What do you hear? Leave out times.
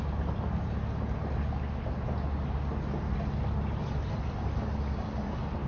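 A steady, low engine hum runs throughout over a light wash of water noise.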